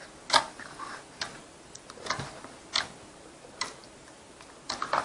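Blue Nickelodeon slime being squeezed and pressed by hand, giving about six faint, short squishy clicks and pops a second or so apart.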